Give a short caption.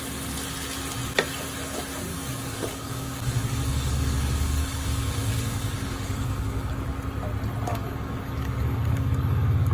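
Minced meat and mushrooms sizzling in a frying pan.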